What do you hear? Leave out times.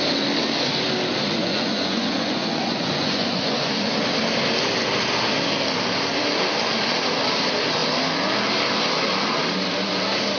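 Formula 1 stock car engines running continuously on a dirt oval, their pitch wavering up and down as the cars throttle on and off.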